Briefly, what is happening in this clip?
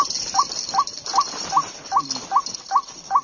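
White-breasted waterhen calls.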